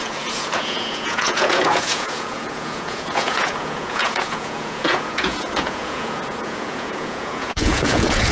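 Light knocks and rustles of painting supplies being handled on a wooden table, a dozen or so short taps spread over several seconds. About a second before the end, footsteps start crunching on beach pebbles, louder and denser.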